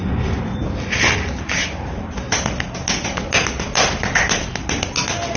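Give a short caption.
Hands handling wet clay balls studded with slate pencils over a steel plate.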